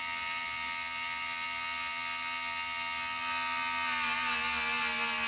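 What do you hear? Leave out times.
Small handheld Harbor Freight rotary tool whining steadily as its polishing wheel buffs scratches out of a gold grill. Its pitch steps up and down several times.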